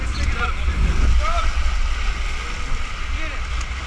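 River water rushing around an inflatable raft, a steady wash with a low rumble, and faint voices calling now and then.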